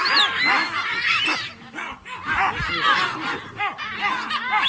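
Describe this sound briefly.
A troop of baboons calling in alarm around a predator, many short barks and screeches overlapping.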